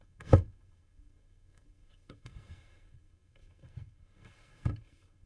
Sound effects > Objects / House appliances
Wooden Drawer 09
wooden, drawer, open